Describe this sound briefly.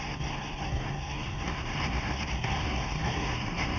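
Motorcycle riding at steady road speed, heard from the rider's helmet: a steady engine note under heavy wind and road noise.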